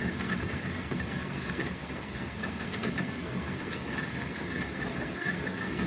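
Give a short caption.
Rain pattering steadily during a thunderstorm, with scattered light drip taps.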